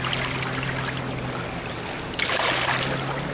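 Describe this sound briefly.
Shallow lake water lapping and splashing against the rocks of the shore.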